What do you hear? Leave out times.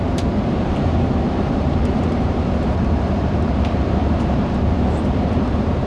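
Steady engine and road noise from a moving tour coach, heard from inside the cabin.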